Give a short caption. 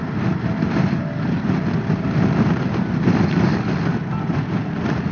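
Motorcycle riding at road speed, its engine and tyres under a heavy rush of wind on the microphone from a strong crosswind.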